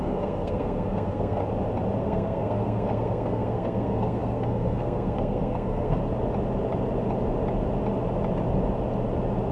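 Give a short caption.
Heard from inside the cab of a moving pickup truck: steady engine and road noise.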